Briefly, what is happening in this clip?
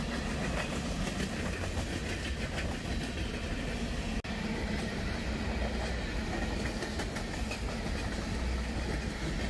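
Freight train of covered hopper cars rolling past close by: a steady rumble of steel wheels on rail, with repeated clacks as the wheels cross the rail joints.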